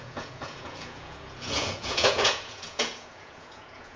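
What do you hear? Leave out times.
Kitchen handling sounds as a small plastic cup of zarda food colour is tipped and moved over rice in an aluminium pot: a few light clicks.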